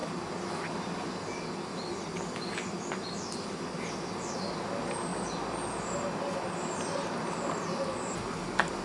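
Small birds chirping in short high calls over a steady low background rumble, with a single sharp click about eight and a half seconds in.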